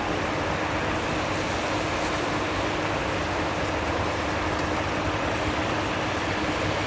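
Steady rushing wind noise with a faint steady hum underneath.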